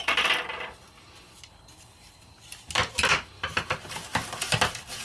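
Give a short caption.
Small plastic fan parts of a graphics card cooler being handled and pried apart on a desk: scattered clicks, taps and knocks as the jammed fan's blade comes off its hub.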